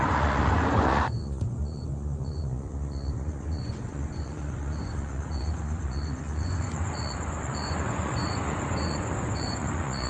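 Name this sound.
cricket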